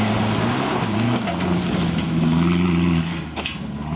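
A Toyota 4x4 rally car's engine running hard as it passes close by on a dirt track, with loose dirt and gravel rattling under the tyres. The engine note dips briefly about a second in and picks up again, then falls away near the end, with one sharp click.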